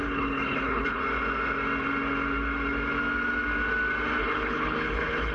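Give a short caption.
Porsche 997.1 GT3 Cup car's flat-six engine heard from inside the cockpit at racing speed, its pitch climbing under acceleration and dropping at gear changes and braking several times. A thin high whine rises and falls with it.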